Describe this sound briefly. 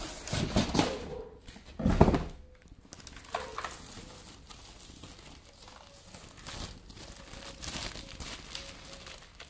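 Plastic wrapping and a foam packing sheet crinkling and rustling as hands pull them out of a cardboard box, in irregular bursts.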